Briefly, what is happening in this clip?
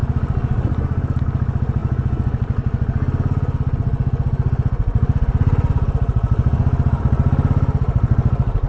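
Royal Enfield Classic motorcycle's single-cylinder engine running steadily under way with a fast, even thump, close to the microphone.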